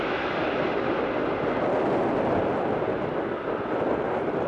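Ryanair Boeing 737 jet airliner rolling at speed down a wet runway: a steady, dense rush of jet engine noise mixed with tyre spray, easing slightly near the end as it moves away.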